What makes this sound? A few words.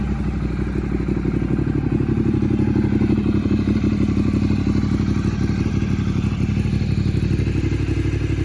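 motorcycle engine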